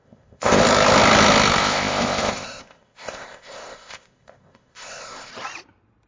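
RIDGID cordless impact wrench with an 18 mm socket, hammering a front body bolt loose in one loud rattling burst of about two seconds. Then come two shorter runs of under a second each, the motor whine rising and falling as the freed bolt spins out.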